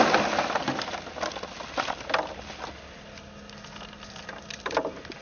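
Rustling and crinkling of pea plants and a sack being handled during hand pea-picking, in irregular crackly bursts that are densest early on and return near the end. A faint steady hum comes in about halfway.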